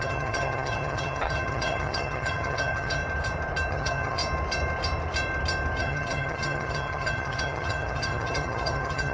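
Union Pacific diesel locomotives, led by a GE ES44AC, pulling an intermodal stack train past at close range, their engines giving a steady low rumble. Over this run a steady high whine and a regular clicking of two or three a second, with a short rising chirp about a second in.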